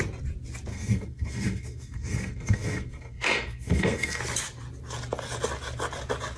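Drawing strokes scratching on paper, then scissors cutting through painted paper in short, irregular snips. A sharp knock about three seconds in is the loudest sound.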